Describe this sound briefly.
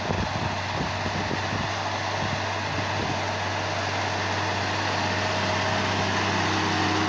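Massey Ferguson 6180 tractor's diesel engine working under load as it pulls a plough through the field, growing steadily louder as it comes closer.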